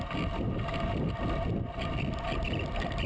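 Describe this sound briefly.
Steady crunching rumble of a 36-inch Coker unicycle tire rolling down a gravel fire road, picked up by a GoPro mounted on the unicycle.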